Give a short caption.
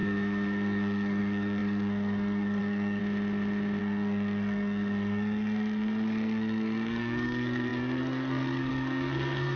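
FPV RC plane's motor and propeller running close to the onboard microphone: a loud, steady pitched drone.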